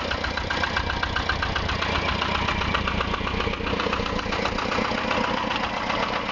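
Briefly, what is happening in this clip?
Engine of a reconditioned PGS small tractor idling.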